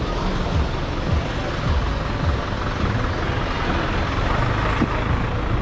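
City street traffic, with a heavy vehicle's engine running close by.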